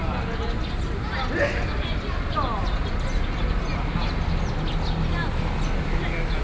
建成公園, Taipei City - in the Park
Afternoon sitting in the park, Traffic Sound, Sunny weather
Please turn up the volume a little
Binaural recordings, Sony PCM D100 + Soundman OKM II